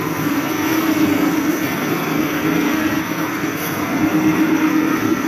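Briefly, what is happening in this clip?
PP packing-strap extrusion line running: a steady machine drone with a strong low hum and faint high-pitched whines, swelling and easing slightly in level.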